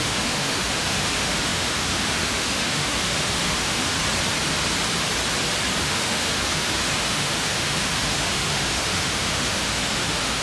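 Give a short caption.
Heavy downpour: a steady hiss of rain falling on trees and lawn.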